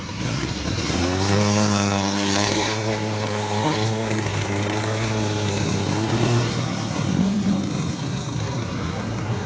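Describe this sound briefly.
A Volkswagen Baja Bug's engine revving up and down several times as it drives through muddy water, with splashing.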